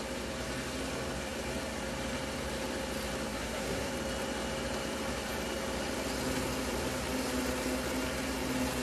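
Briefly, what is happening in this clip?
Taurus 3 ring saw running, its diamond-plated ring blade grinding through thick fused dichroic glass as a pendant design is carved. A steady mechanical whine whose tone wavers and shifts as the glass is pressed into the blade.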